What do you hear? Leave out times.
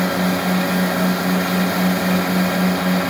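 Walker MD mower's Kubota D722 three-cylinder diesel engine running at high throttle while it drives a rotary broom attachment.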